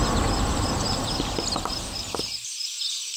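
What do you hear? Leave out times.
Crickets chirping in a steady, even pulse.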